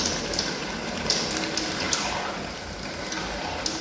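Spatula stirring chunks of eggplant in a thick chili sauce in a wok, with the sauce bubbling as it simmers and a few short scrapes and squelches as the spatula moves.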